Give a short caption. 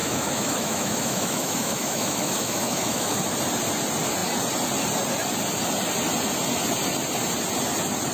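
Water from a rain-swollen tank spilling over a stone check-dam weir and rushing down the spillway, a steady unbroken rush.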